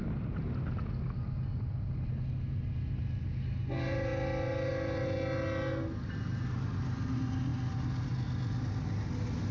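Freight train's diesel locomotives passing a level crossing with a steady low engine drone. About three and a half seconds in, the locomotive's multi-tone air horn sounds as one chord for about two seconds.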